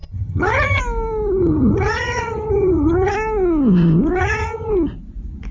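A cat yowling in four long calls, back to back, each rising and then falling in pitch. The calls stop about four and a half seconds in.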